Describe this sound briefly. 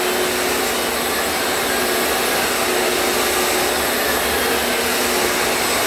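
Long-handled drywall pole sander with a shop vacuum attached by hose, running steadily as it sands popcorn texture off a ceiling: a continuous whir with a steady hum.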